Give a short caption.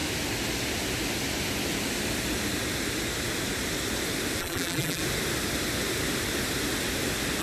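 Steady rushing of water pouring over a stepped river weir, an even unbroken roar.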